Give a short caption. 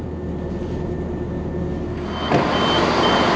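Low steady hum inside the stopped Class 168 diesel train.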